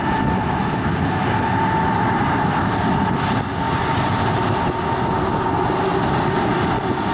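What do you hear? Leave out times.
Twin rear-mounted turbofan engines of a Canadair Challenger business jet at taxi power as it rolls past.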